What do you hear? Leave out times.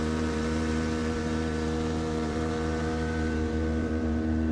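Outboard motor pushing an inflatable boat along at a steady cruising speed, its pitch holding constant throughout.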